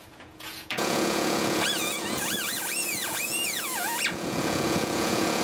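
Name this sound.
grinder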